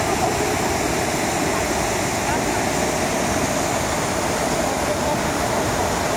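Mountain river rushing over boulders in white-water rapids: a steady, loud rush of water.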